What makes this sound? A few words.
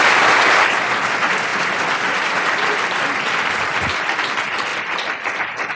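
audience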